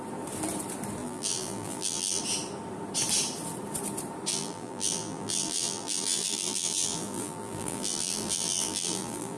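Caged budgerigars calling in repeated short, high-pitched chirps that come in quick clusters throughout.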